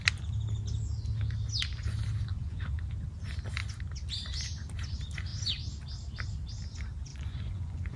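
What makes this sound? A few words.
bird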